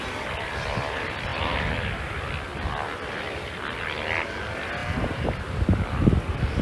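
Wind buffeting the microphone in irregular gusts, strongest near the end, over the faint steady hum of a distant pickup truck's engine crawling along the trail.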